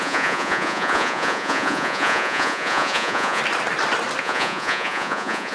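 An audience clapping in a dense round of applause that eases slightly near the end and then stops abruptly.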